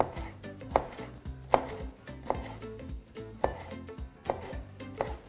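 Kitchen knife cutting pineapple into cubes on a wooden cutting board: sharp knocks of the blade on the board, about one a second, unevenly spaced.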